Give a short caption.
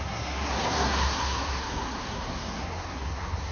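Cars passing one at a time on a wet road, each a swelling and fading hiss of tyres on water, four in all. Wind rumbles on the microphone underneath.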